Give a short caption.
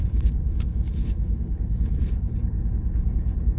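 Designed soundtrack.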